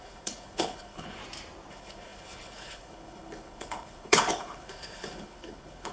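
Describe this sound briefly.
Scattered clicks and light knocks of small metal engine parts and hand tools being handled on a workbench.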